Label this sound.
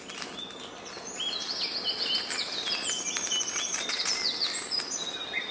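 bird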